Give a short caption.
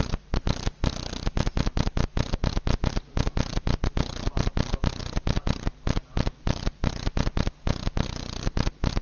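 No recitation, only the recording's background noise: a steady hiss with a faint high whine and a low hum.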